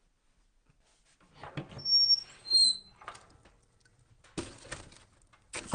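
A few short, high squeaks, then knocking and scraping as a piece of firewood is laid on the glowing coals in an open wood stove firebox.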